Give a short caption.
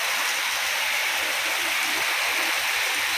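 Heavy rain pouring steadily onto a street, trees and rooftops: a dense, even hiss of falling water.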